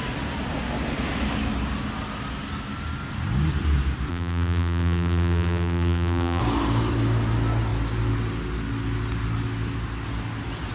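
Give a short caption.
A car engine running close by.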